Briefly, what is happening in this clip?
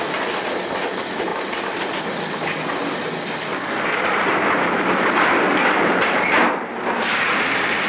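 Steady, loud rattling and rumbling of coal-handling machinery: a loaded dump truck, a clamshell grab bucket unloading barges, and conveyors moving coal.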